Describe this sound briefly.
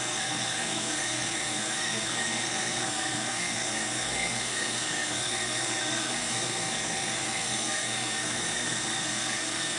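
Electric stand mixer motor running steadily, a constant whirring hum with a whine on top, as it beats the whipped egg-and-sugar cake batter while flour is spooned in.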